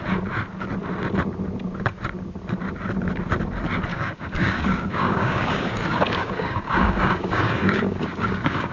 'playing' fallen trees below chasseline - KODAMA session
Improvisation on contact-microphoned falled trees below the village of Chasseline, France - during KODAMA residency August 2009